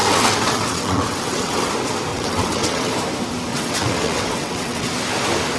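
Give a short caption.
Trapezoid roof-panel roll forming machine running, with a dense mechanical noise as the steel sheet feeds through the forming rollers.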